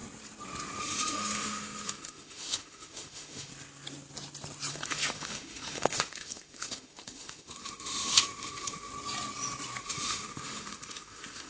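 A Staffordshire bull terrier chewing pieces of apple, a faint run of crisp crunches and clicks, the loudest around the middle and near the end. A faint steady tone comes and goes in the background.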